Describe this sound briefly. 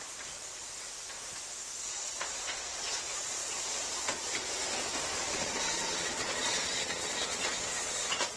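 A steam train on the nearby line: a steady hiss.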